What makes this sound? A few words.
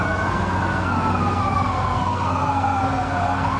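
siren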